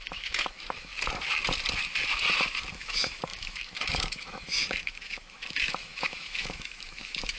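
Trek Superfly mountain bike riding down a rocky, sandy trail: the tyres crunch over loose grit and rock while the bike clacks and rattles sharply over each bump, in a rapid, irregular stream of knocks.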